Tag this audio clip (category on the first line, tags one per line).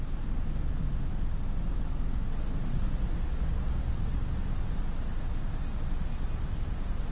Soundscapes > Nature
alice-holt-forest
artistic-intervention
data-to-sound
modified-soundscape
natural-soundscape
nature
raspberry-pi
soundscape
weather-data